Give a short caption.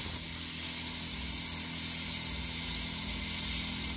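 Steady, loud hiss of a cutting torch burning through the steel suspension brackets on a Jeep JL frame, with sparks flying.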